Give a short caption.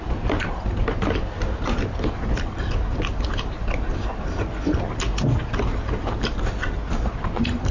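Close-miked mukbang eating of spicy laksa noodles with octopus: wet chewing, biting and slurping of noodles, with many short clicks scattered throughout.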